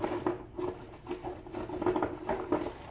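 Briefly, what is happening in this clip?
A lemon being zested by hand.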